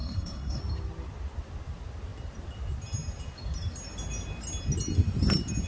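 Hanging wind chime of metal tubes ringing as the wind swings its striker against the tubes, with scattered high tones that grow busier about halfway through and one louder strike near the end.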